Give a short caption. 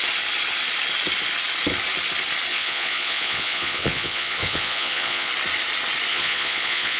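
Chicken pieces sizzling as they brown in oil in a stainless steel pot, with scattered clicks of a metal slotted turner against the pot.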